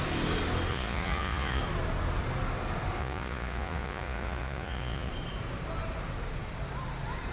Sec., Zhongshan Rd., 宜蘭市中正里 - At the roadside
Traffic Sound, At the roadside
Sony PCM D50+ Soundman OKM II